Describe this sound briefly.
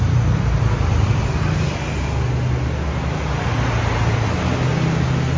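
Road traffic.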